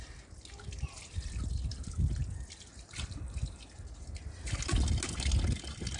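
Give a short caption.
Water dripping and trickling over an uneven low rumble.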